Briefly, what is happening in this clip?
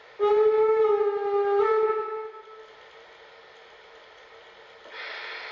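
Sound system of a Märklin gauge 1 BR 44 model steam locomotive playing through its built-in speaker.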